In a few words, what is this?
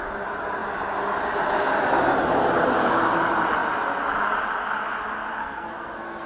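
traffic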